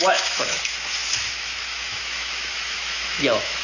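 A steady, even hiss with no clear rhythm or pitch, broken only by a short exclaimed word at the start and another near the end.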